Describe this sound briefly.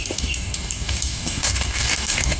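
Scattered light clicks and rustles as spices are added to raw chicken pieces in a steel bowl.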